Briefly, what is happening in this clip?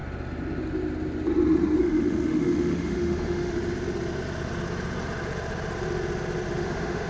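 Wood-Mizer LT35 hydraulic band sawmill's engine running steadily between cuts.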